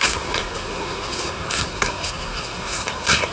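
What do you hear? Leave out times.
Cards of a large oracle deck being shuffled and handled in irregular clusters of rustling and snapping, with a few low thumps.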